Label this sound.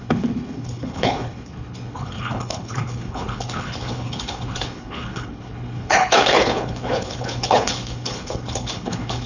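dog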